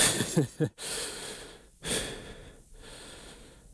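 A man breathing hard and gasping for air, worn out from straining to lift a fallen, heavily loaded motorcycle. There are two loud heavy breaths, the first ending in a short voiced grunt, and a fainter one after them.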